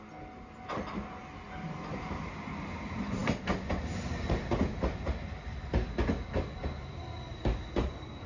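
Hiroshima Electric Railway 5000 series Green Mover low-floor articulated tram pulling in close by, its running rumble building as it nears. Its wheels give one sharp clack about half a second in, then a rapid run of clacks from about three and a half to seven and a half seconds in as it passes over the rail joints.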